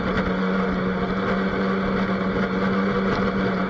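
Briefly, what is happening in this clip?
Radio-controlled boat's motor running steadily under way, heard close up from on board.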